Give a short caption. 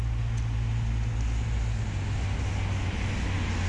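Road traffic: a steady low vehicle engine rumble, with a car passing on the road.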